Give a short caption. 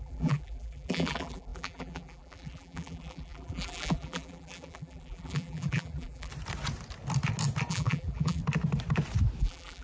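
Irregular knocks and clatter of a wooden hammer handle and hand tools being handled on an old wooden workbench.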